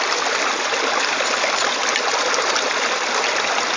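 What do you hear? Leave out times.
Shallow rocky stream running and trickling, with small splashes and drips as a fish is rinsed and rubbed by hand in the water.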